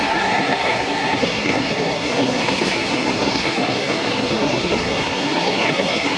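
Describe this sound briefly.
A freight train hauled by an EF210 electric locomotive passes at speed, with a high whine as it arrives.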